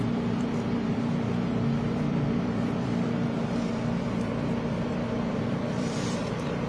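A steady low mechanical hum holding one pitch, like a room appliance or motor running. Near the end come a few faint soft scrapes of a spatula spreading the soft white coating over the cake.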